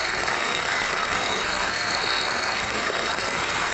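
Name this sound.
river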